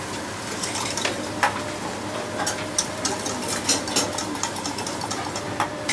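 Wire whisk stirring in a small stainless-steel saucepan, its wires clicking and scraping against the pan in quick, irregular strokes, over steady kitchen background noise.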